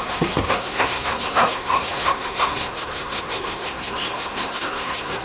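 Golden retriever panting quickly and evenly close to the microphone, about four or five breaths a second.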